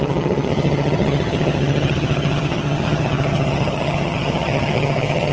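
A small engine running steadily at an even, fast-pulsing idle.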